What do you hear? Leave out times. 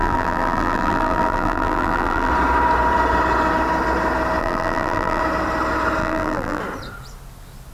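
Electric motor of a Bundutop hard-shell rooftop tent lowering the roof.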